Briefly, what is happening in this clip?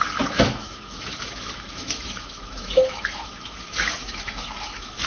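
Hand-washing glassware at a kitchen sink: tap water running and splashing, with glasses and cups knocking and clinking against each other and the sink.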